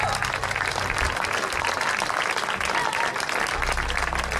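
Audience applauding, a dense patter of many hands clapping, with a low held note from the band sounding underneath at the start and again near the end.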